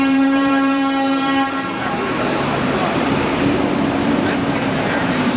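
Vehicle horn sounding one steady, unbroken blast of about two seconds near the start, over the general noise of street traffic and passers-by. A fainter tone at a similar pitch lingers for a few seconds after.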